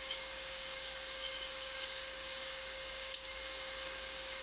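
Inverter welding machine switched on and idling, giving a steady high-pitched hum. A single sharp click a little over three seconds in.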